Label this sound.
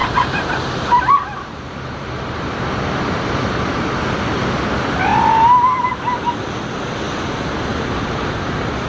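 ocean surf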